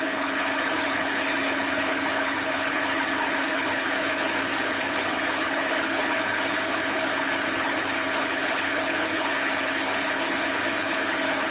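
Small metal lathe running steadily at 660 rpm on fine power feed, its gears whirring with several steady tones, as a carbide insert takes a turning cut along a stainless steel bar.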